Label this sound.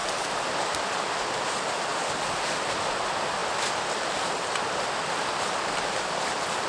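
creek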